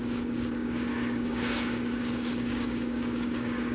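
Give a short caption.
A steady low machine hum.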